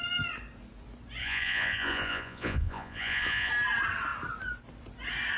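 A cat meowing loudly in four long, drawn-out yowls, each about a second long, with short gaps between them. A single sharp click cuts in about halfway through.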